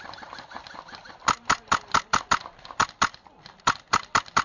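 Airsoft rifle firing rapid shots, about five a second, in runs with short breaks. The shots begin about one and a half seconds in, after a stretch of fainter quick ticking.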